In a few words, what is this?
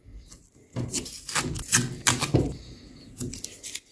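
hammer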